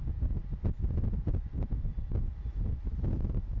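Loud, irregular rubbing rumble of a shirt against a clip-on microphone as the arm works, with the scratchy strokes of a marker writing on a whiteboard.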